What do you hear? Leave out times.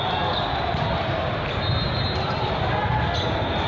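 Busy volleyball tournament hall with many courts: a steady din of many voices carrying and echoing in the large room, mixed with ball hits and frequent short high-pitched squeaks and whistle tones from the courts.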